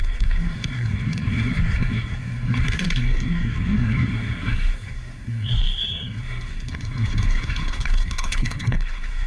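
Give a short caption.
Onboard sound of a downhill mountain bike ridden fast down a rough dirt track: a constant low rumble with the bike rattling and knocking over bumps and roots.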